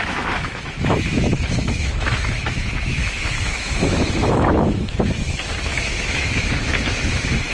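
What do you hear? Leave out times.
Wind buffeting the microphone of a mountain bike descending a dirt trail, over the steady rumble and rattle of the bike riding across rough ground, with a few sharper knocks along the way.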